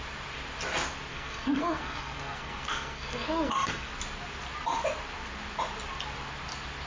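Eating at a table: scattered short clicks and taps of chopsticks and a fork against a plate, about half a dozen, with two brief murmured voice sounds near the middle.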